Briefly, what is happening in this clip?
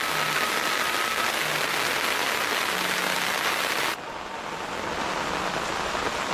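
Steady rain falling in a village.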